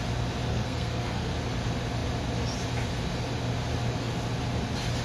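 Commercial kitchen exhaust hood fan running, a steady rush of air over a constant low hum.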